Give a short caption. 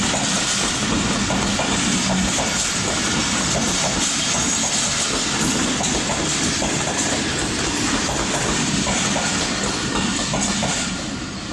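Pakistan Railways Tezgam Express passenger coaches rolling past close by, their wheels clattering over the rail joints in a steady clickety-clack.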